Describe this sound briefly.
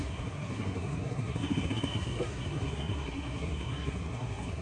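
An engine idling steadily, a low even rumble.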